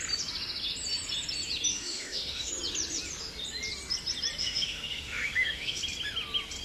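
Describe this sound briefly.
Several songbirds singing at once, with overlapping chirps and rapid trills.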